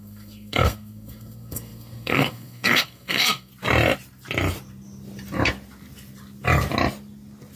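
Pigs grunting in short bursts, about ten in all, spaced roughly half a second to a second apart.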